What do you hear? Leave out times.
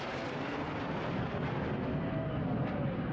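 Two Blue Angels F/A-18 Hornet jets flying over in formation, their twin jet engines making a loud, steady rushing roar.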